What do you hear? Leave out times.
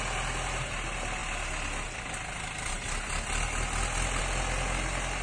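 JCB 3DX backhoe loader's diesel engine running while the machine moves and works its loader bucket, its revs and loudness rising and falling.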